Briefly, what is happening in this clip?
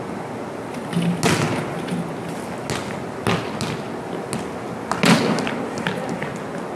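Volleyball knocking and bouncing on a hardwood gym floor during setting practice: several sharp smacks.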